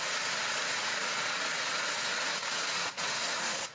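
Radial engine of a pulling tractor running loud at full power under load. The steady noise dips briefly about three seconds in and again just before the end.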